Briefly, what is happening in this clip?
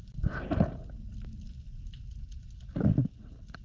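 Underwater ambience picked up by a speargun-mounted camera: a steady low rumble of water noise with faint crackling and ticks.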